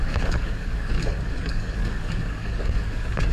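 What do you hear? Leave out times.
Land Rover engine running steadily at low speed, with occasional sharp knocks and rattles from the vehicle over the uneven track.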